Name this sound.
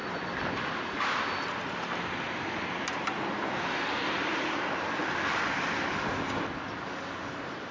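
excavator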